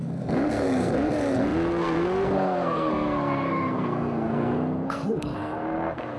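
AC Cobra's V8 engine revving hard as the roadster pulls away, its pitch climbing and dropping several times with the throttle and gear changes. A thin high squeal sounds through the middle.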